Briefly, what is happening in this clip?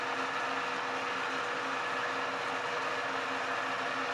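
Metal lathe running under cut, taking a final finishing pass on a turned workpiece.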